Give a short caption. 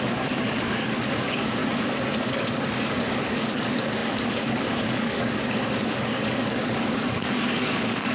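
Rusty gas water heater giving off a steady rushing noise.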